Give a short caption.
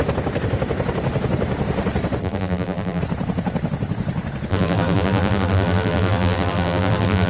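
AH-64 Apache attack helicopters, their rotors and twin turboshaft engines running loud as they fly past overhead, in a few clips joined by sudden cuts.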